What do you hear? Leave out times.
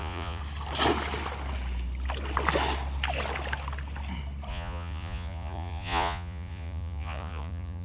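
Irregular splashing in shallow water as bamboo polo plunge baskets are pushed down and lifted and hands churn the water inside them to catch fish. A steady low hum runs underneath.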